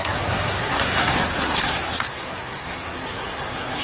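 Steady rush of a shallow stream, with a few brief splashes as a hooked brook trout thrashes at the surface.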